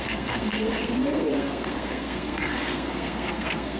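Small plastic spoon stirring dough in a Popin' Cookin kit's plastic tray: a run of light scrapes and clicks as the spoon works against the tray.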